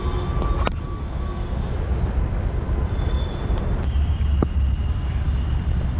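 Steady low rumble of wind buffeting a helmet-mounted action-camera microphone. A few sharp clicks break through it, one just over half a second in and the loudest near the end.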